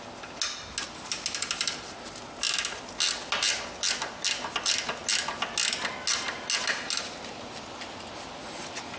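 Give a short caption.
Ratchet wrench clicking in repeated short runs, turning a bolt by the alternator while the alternator and water-pump drive belt is being fitted.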